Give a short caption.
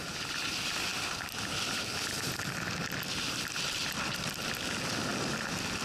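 Snowboard sliding and carving over packed snow at speed: a continuous scraping rush of the board's edges, mixed with wind noise on the action camera's microphone.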